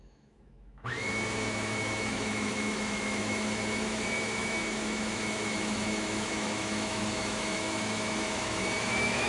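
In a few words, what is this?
vacuum cleaner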